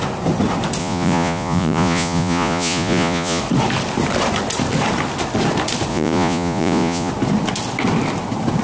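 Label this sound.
horse hooves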